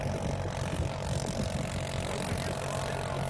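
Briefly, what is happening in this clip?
Snowmobile engine running steadily as it tows an inflatable boat loaded with skiers over the snow.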